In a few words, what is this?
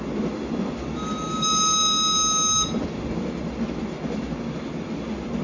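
train whistle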